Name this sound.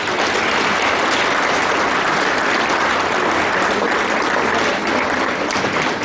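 audience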